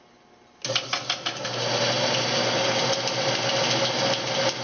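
Jet 12x36 metal lathe with a DC motor drive switched on: it starts suddenly about a second in with a few sharp clicks, then runs steadily with a hum, its spindle at about 490 rpm.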